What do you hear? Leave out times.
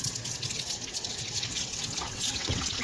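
Kitchen faucet running into a stainless steel sink and over hands being washed.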